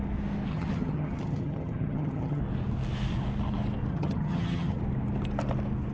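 Wind buffeting the microphone over a steady low hum, with sea water splashing against a plastic kayak. A few short handling clicks come near the end.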